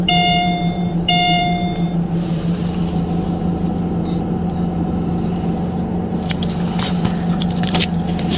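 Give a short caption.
2002 Mercedes SL 500's 5.0-litre V8 on a cold start.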